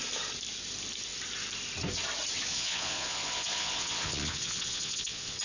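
Gyoza frying in oil in a frying pan over low heat: a steady sizzle with fine crackling, and two dull low thumps, about two seconds in and again just past four seconds.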